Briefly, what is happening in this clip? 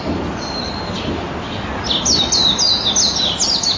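Caged budgerigars chattering.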